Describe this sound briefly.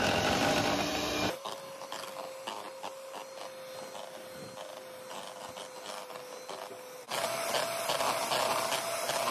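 Electric hand mixer running, its twin beaters whipping cream to soft peaks.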